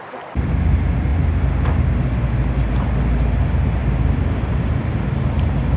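Steady ambient noise beginning about half a second in: an even hiss with a low rumble and a few faint ticks.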